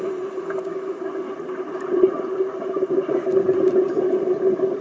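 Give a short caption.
Underwater ambience heard through a diver's camera: a steady low drone carried through the water, wavering in loudness.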